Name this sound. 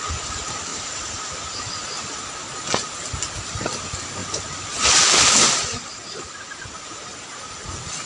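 chisel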